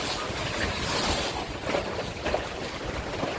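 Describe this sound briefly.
Wind buffeting the microphone on a boat under way on a river, over a steady low rumble and the wash of choppy water, with frequent gusts.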